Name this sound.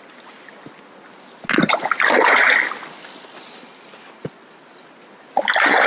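fish splash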